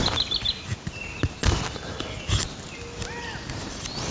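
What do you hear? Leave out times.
A multitool's knife blade whittling a wooden stick: sharp shaving clicks and scrapes at irregular intervals.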